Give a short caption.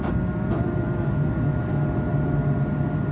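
Steady cabin roar of an Airbus A220-300 climbing out after takeoff, from its Pratt & Whitney PW1500G geared turbofans and the rushing air, with a low hum of steady tones.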